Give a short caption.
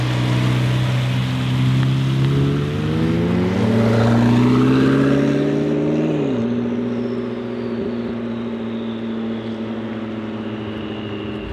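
McLaren 600LT Spider's twin-turbo V8 pulling away at low speed.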